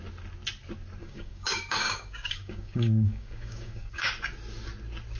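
Metal fork and spoon clinking and scraping against a ceramic plate as a salad is tossed: a handful of separate clinks, the sharpest about one and a half seconds in.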